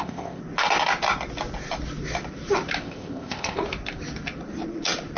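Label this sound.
clicks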